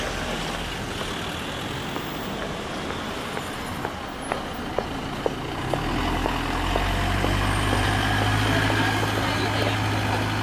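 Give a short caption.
A motor vehicle running, with steady road and engine noise.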